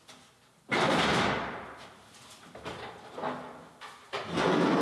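A bulky object being dragged and knocked about in a pickup truck's bed. A sudden loud scraping clatter about a second in fades over a second, a few lighter knocks follow, and another loud scrape comes near the end.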